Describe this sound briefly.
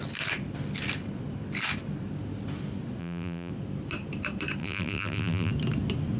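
Pepper mill grinding over a bowl in a series of short scraping bursts.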